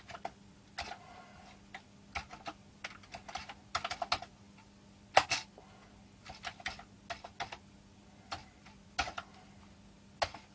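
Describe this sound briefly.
Typing on a Commodore C16 keyboard: sharp key clicks in quick irregular runs with short pauses between them, over a faint steady low hum.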